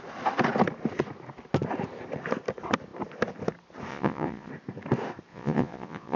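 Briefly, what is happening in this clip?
Irregular rustling, scraping and sharp knocks close to the microphone: handling noise from the rider's gear as he moves about wearing the camera.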